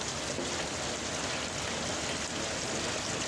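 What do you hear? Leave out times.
Shaking table (gravity concentrator) running: a steady splashing rush of wash water flowing over the riffled deck.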